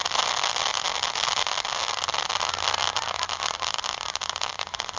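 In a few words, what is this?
firework fountain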